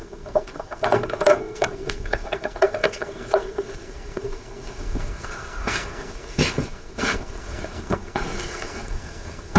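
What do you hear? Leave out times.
Wooden objects and tools being handled and set down on a workbench: scattered clicks, light knocks and rubbing.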